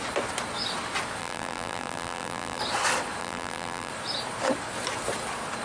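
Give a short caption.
Wooden balusters being handled and set against a deck's top rail: a few sharp wooden knocks.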